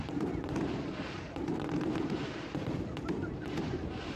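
Aerial fireworks going off in a rapid, irregular string of sharp pops and cracks, several a second.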